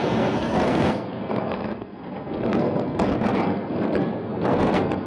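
Explosive demolition of a high-rise tower block: a loud, continuous rumble of the collapse, with two flurries of sharp crackling from the demolition charges, about three seconds in and again near the end.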